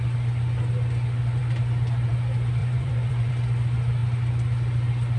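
Steady low mechanical hum with a faint even hiss above it, unchanging throughout.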